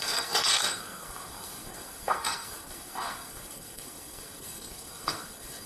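Hard objects knocking and clinking. A loud cluster comes about half a second in, then a few fainter single clinks.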